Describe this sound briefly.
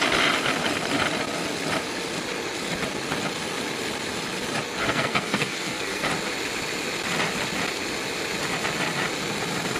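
Wood lathe starting up and running at about 880 rpm with a large ash bowl blank, while a turning tool cuts into the spinning wood in rough, scraping stretches.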